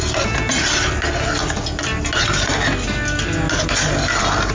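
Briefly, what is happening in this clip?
A utensil stirring and scraping around a stainless steel pot of boiling soy-sauce and brown-sugar sauce, with irregular clinks against the pot and bubbling, as a cornstarch slurry is mixed in to thicken it.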